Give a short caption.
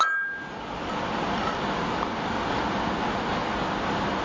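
Small metal parts of a router fence kit clinking and knocking in bunches as they are handled and fitted together, between long stretches of a steady rushing noise.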